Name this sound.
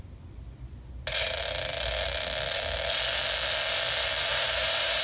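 toy speaker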